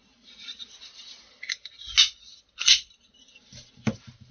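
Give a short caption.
Metal clicks and snaps of frame-lock folding knives being handled, with the blades folding and opening. There is a little faint rubbing first.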